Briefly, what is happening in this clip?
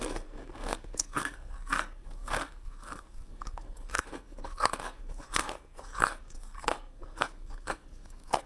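Close-miked crunching and chewing of small blue-and-white flower-shaped candy pieces: a continuous run of crisp crunches and bites at an uneven pace.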